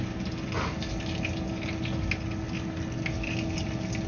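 Thin slices of pork sizzling in an oiled frying pan on an induction hob, with scattered light crackles and a brief louder sizzle about a second in as another piece goes in. A steady low hum runs underneath.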